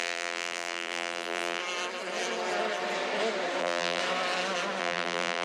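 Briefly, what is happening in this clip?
Outboard engines of several Formula 350 racing hydroplanes running at high revs as the boats race past. A loud, sustained multi-tone engine whine whose pitches waver and shift against each other.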